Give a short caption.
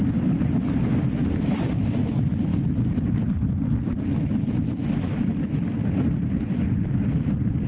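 Wind buffeting the microphone as it moves fast down a rough gravel track: a steady, heavy low rumble, with a fainter rattle and crunch of tyres over stones.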